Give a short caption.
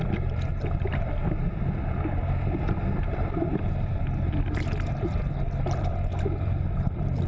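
A trolling boat's engine and propeller, heard underwater as a steady hum, with water rushing and bubbling past the towed camera and scattered small clicks.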